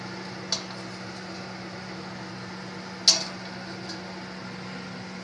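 Kitchen pan and utensil sounds over a steady low hum: a light clink about half a second in, then a sharp metallic clank a few seconds later as the pan or a utensil is knocked on the stove.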